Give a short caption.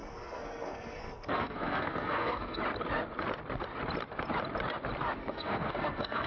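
Traxxas TRX-4 RC crawler driving over dirt: a faint steady electric-motor whine over the tyres on the ground.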